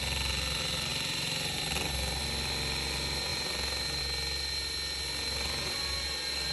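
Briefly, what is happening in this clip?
Electric hand mixer running on speed 5, its beaters whipping chilled shea butter body butter in a bowl.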